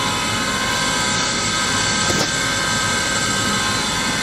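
Haas VF5 vertical machining center's 50-taper spindle, driven through its two-speed gearbox, running steadily at 2000 RPM: several steady tones over an even mechanical hiss and hum, with one faint tick about halfway through.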